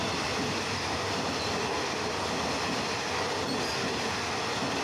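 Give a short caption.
Diesel-hauled passenger train running through the station without stopping.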